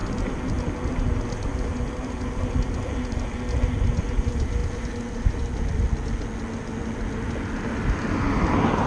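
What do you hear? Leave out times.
Cars passing on the road alongside, each one's noise swelling and fading, about six in all, coming in pairs. Under them runs a steady rush of wind and tyre noise from riding.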